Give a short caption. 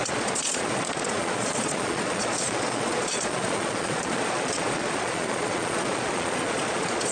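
Steady rushing of a nearby river.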